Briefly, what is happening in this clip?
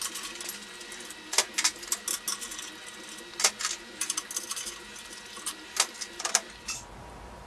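Ratchet wrench clicking and metal clinking in short spells, with scattered sharp clicks, as the pump's volute casing bolts are loosened and backed out.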